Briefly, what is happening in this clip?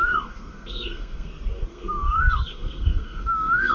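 Birds calling at a bird table, with assorted high chirps.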